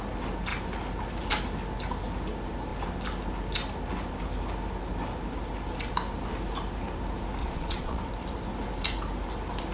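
A person chewing boiled bamboo shoot, with about half a dozen short, sharp mouth clicks and smacks scattered through, the loudest about eight and a half seconds in, over a steady low hum.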